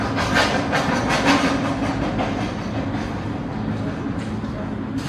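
Plastic-bottle return machine (reverse vending machine) running as bottles are fed in: a steady motor hum with a rattling clatter over it.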